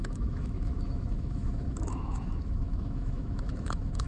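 A boat's engine running steadily as a low rumble, with a few light clicks near the start and again near the end.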